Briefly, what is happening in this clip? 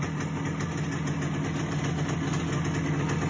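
Yamaha RD350's air-cooled two-stroke parallel twin running.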